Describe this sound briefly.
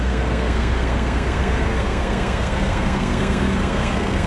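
Concrete mixer truck's diesel engine running steadily close by, a loud, even drone that holds the same pitch throughout.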